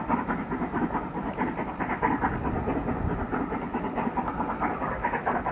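Distant steam locomotive working a passenger train, its exhaust beats coming as a rapid, even chuffing.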